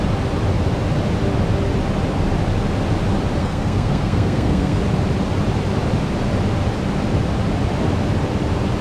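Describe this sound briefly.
Waterfall pouring heavily into a deep plunge pool.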